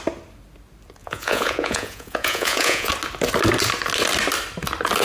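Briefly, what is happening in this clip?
Sticky slime being squeezed and pulled out of a plastic palette tray by hand: a dense run of wet clicking and crackling.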